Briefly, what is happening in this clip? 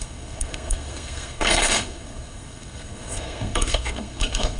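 Small metallic clicks and rattles as a jigsaw blade is changed on a DeWalt cordless jigsaw: the blade clamp worked and a steel blade handled.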